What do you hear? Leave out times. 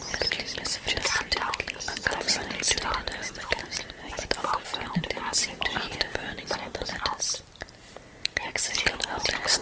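Whispered speech: a person reading a story aloud in a whisper.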